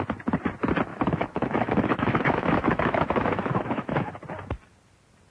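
Hoofbeats of several galloping horses, a dense rapid clatter that stops about four and a half seconds in as they pull up.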